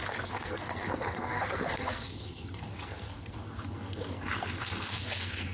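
Scattered crunches of footsteps on wet shoreline gravel over a steady low rumble.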